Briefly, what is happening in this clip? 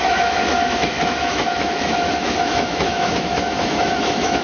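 Sotetsu 8000 series electric train braking into a station: a steady whine from its inverter-driven traction motors over the rumble of the wheels.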